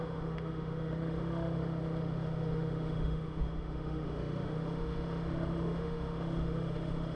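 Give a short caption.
Kawasaki Fury 125 motorcycle engine running steadily at held revs with its muffler fully submerged in floodwater, dipping briefly a few times. The rider holds the brake and keeps it revving so exhaust pressure stops water entering the engine through the exhaust.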